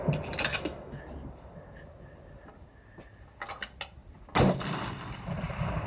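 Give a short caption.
Rifle fire at a long-range target.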